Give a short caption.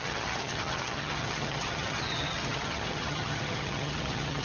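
Light rain falling steadily: an even hiss with faint scattered drop ticks, easing off slightly in level.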